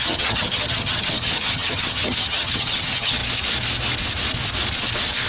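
Sandpaper rubbed by hand across a car body panel in quick, even back-and-forth strokes, about five a second, stopping suddenly near the end.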